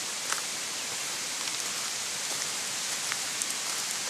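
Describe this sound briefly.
Steady rushing of a small woodland stream, an even hiss of flowing water with no gusts, and a few light clicks of footsteps on the leaf-littered path.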